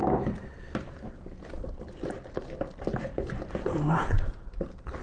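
Thick pumpkin cake batter being stirred by hand in a plastic mixing bowl: irregular soft scrapes and taps as melted butter is worked into the dough.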